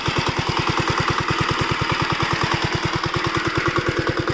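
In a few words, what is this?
pump engine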